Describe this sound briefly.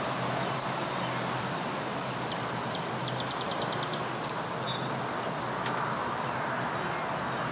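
Steady outdoor background noise.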